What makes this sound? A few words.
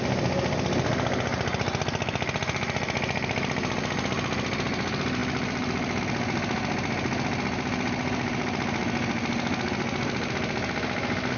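tractor engine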